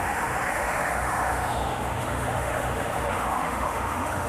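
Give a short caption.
Heavy diesel engine idling steadily, with a low, even pulsing rumble.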